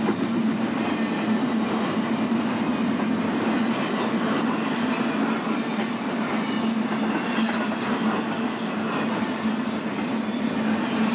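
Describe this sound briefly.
Intermodal freight train rolling past at a steady speed, its steel wheels clacking over the rail joints under a continuous rumble.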